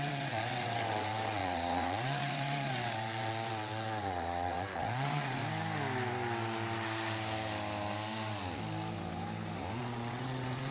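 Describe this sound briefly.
Chainsaw cutting wood.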